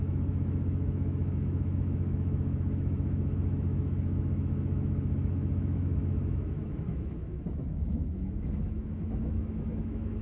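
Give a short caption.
Steady running of a Class 159 Sprinter diesel multiple unit heard from inside the passenger saloon: the underfloor diesel engine hums over the rumble of wheels on rail.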